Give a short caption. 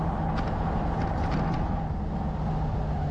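Motorcycle engine running while riding, a steady low rumble with a whining tone that rises and falls as the throttle changes.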